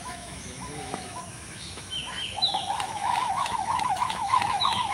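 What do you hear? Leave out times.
Birds calling: several short, falling chirps.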